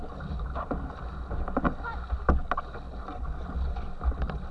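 Racing canoe under hard paddling: repeated paddle splashes and spray hitting the stern, over water rushing under the hull and a steady low rumble.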